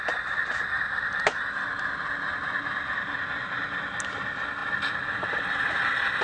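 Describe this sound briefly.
Model locomotive's Tsunami sound decoder playing an ALCO diesel engine sound through its small onboard speaker as the locomotive runs along the track.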